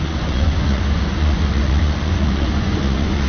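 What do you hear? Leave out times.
Wind buffeting the microphone, a loud, uneven low rumble.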